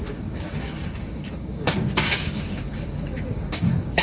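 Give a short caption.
Scattered light knocks and clicks with faint rustling over steady low room noise, from a cat clambering about on a metal-framed bunk bed and its curtain.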